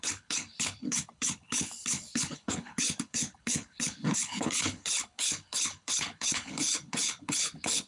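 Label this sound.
wood scraper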